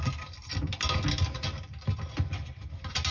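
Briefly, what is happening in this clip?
Hand handling noise while a rubber gasket is worked around a dishwasher's plastic pump sump with a thin wire: irregular rubbing, scraping and small clicks, with dull bumps and a few louder knocks against the stainless steel tub.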